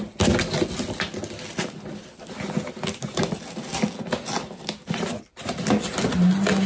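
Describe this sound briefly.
Cardboard shipping box handled by hand, its packing tape picked and scratched at.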